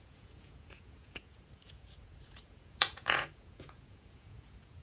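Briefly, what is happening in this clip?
Small plastic cosmetic pots handled and their caps pulled off: light plastic clicks and scrapes.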